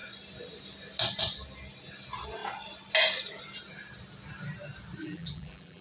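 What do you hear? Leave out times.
Sharp clinks of a utensil knocking against a plate or pan.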